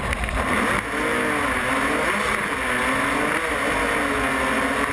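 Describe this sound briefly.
Offshore racing powerboat's engines running at racing speed, a loud, continuous note whose pitch wavers up and down, over a rush of wind and spray.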